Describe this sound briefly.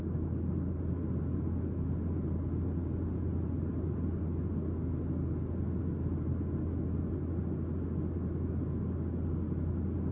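Steady in-flight cabin noise of a Boeing 737-900ER: the constant rumble of its CFM56-7B engines and rushing air, with a deep, even hum, heard from inside the main cabin.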